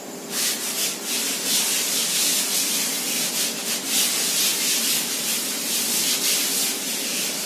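Chalk being erased from a blackboard with a duster: repeated rubbing, scraping wipe strokes, starting about half a second in.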